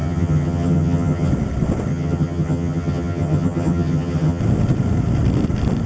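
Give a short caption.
Wind buffeting and road rumble on the microphone of a handlebar-mounted camera on a road bicycle riding at speed, a loud, steady, fluttering low rumble.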